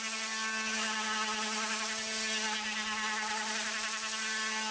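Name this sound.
sander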